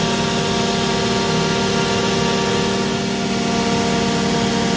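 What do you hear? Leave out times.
Techno LCX CNC router running a carving job: the HSD electro spindle cuts MDF with a V-bit, a steady machine hum carrying a few even tones that shift slightly now and then as the tool moves along the cut.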